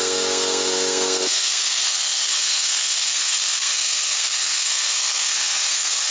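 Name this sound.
plasma cutter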